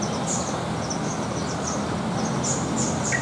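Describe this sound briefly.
Small birds calling in quick high chirps over a steady outdoor hiss.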